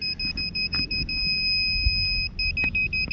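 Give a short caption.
Lost-model buzzer on a crashed 5-inch FPV quadcopter beeping, the alarm that helps find a downed quad.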